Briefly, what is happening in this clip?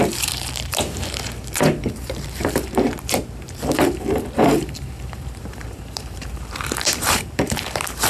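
Glossy slime mixed with foam beads and sprinkles being squeezed, stretched and folded by hand: irregular sticky clicks, pops and crackles.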